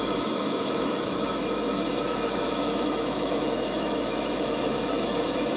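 Steady, even roar of a furnace fire.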